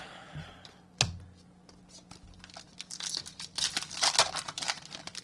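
A foil hockey card pack wrapper being torn open and crinkled by hand, the crackling heaviest in the second half. A single sharp click about a second in.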